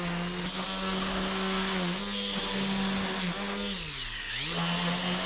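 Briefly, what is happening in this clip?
Makita cordless string trimmer running, its electric motor whining as the spinning line edges long grass.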